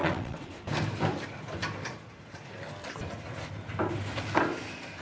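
Several men giving short shouts and effort calls as they heave a heavy roaster up onto a truck, with scattered knocks of metal between the calls.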